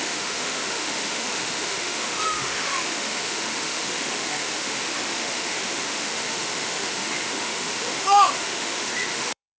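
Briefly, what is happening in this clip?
Steady rushing of a rocky jungle river and waterfall, with faint voices now and then.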